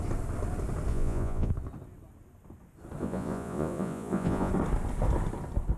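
Rumbling, rustling handling noise right on a camera's microphone: fabric brushing against it and a hand gripping and covering the camera, with a few sharp clicks. The noise drops away briefly about one and a half seconds in, then returns.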